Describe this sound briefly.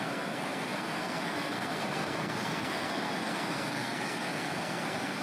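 Ocean surf: a steady wash of waves breaking across the beach.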